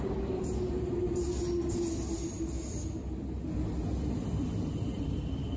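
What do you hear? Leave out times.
RER B MI79 electric multiple unit running into the station and slowing, its motor whine falling steadily in pitch over the rumble of wheels on rail.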